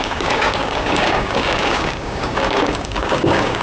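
Plastic zip bags of screws and metal parts rustling and crinkling as they are handled and lifted out of a cardboard box, with scattered small knocks.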